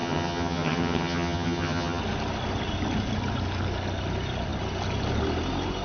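Mercury Verado 200 four-stroke outboard pushing a small cabin boat away at low speed: a steady low engine drone under the wash and lapping of water.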